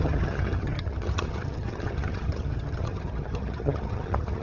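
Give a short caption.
Wind buffeting the action camera's microphone over the rolling noise of e-mountain-bike tyres on a rough country track, with many small knocks and rattles from the bike.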